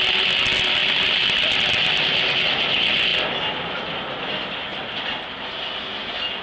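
Large circular sawmill blade ripping through an ash log: a loud, steady cutting noise that ends about three seconds in as the blade leaves the cut. The blade then spins on freely, quieter, with a faint high whine.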